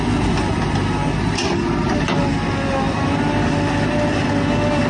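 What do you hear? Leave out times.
JCB 3DX backhoe loader's diesel engine running steadily with a steady whine on top as the backhoe bucket digs into soil and stones.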